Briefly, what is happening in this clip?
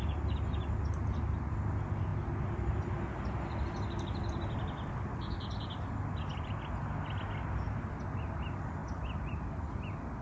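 Outdoor ambience: scattered short bird chirps over a steady low rumble.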